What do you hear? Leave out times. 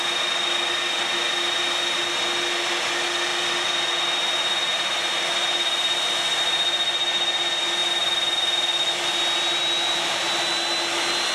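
Airbus A300-600R's turbofan engines at taxi power: a steady jet rush with a high whine and a lower hum.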